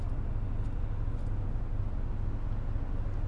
recorded on night ferry travemuende - trelleborg, july 19 to 20, 2008.
Dassow, Germany